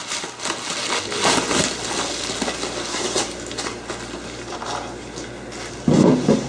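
Plastic bubble wrap rustling and crinkling as it is handled and pulled back from an aluminum extrusion, with a louder bump a little over five and a half seconds in.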